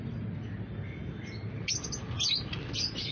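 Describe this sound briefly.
Euwing mauve lovebird in a wire cage giving short, shrill chirps at irregular intervals, over a steady low hum.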